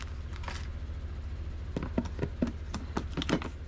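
Light clicks and taps of hard plastic being handled: bagged medals and a card picked up off a plastic dome food cover. A couple of taps come at the start, then a quick run of about eight clicks in the second half.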